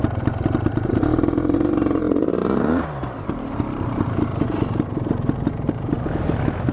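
KTM Freeride dirt bike engine running at low speed off-road, revving up briefly about one and a half seconds in and dropping back.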